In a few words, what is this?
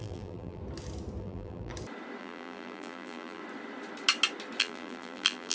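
ratchet wrench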